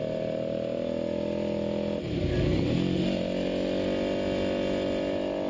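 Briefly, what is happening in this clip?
Ducati V-twin motorcycle engine heard on board at track speed, over wind rush: the revs climb hard through the gears and fall back several times as the throttle closes for corners and the gears are shifted.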